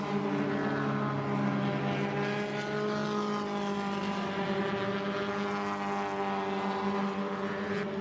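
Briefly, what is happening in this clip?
A pack of four-cylinder race cars running laps on an oval track. Several engines sound together, their pitch rising and falling, and the sound swells several times as cars pass nearer.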